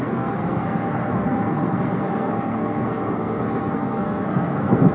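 An engine of heavy machinery running steadily, a constant hum with several fixed tones, with a couple of short knocks near the end.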